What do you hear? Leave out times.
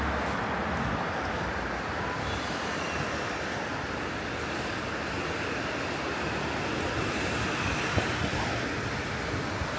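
City street traffic noise, steady.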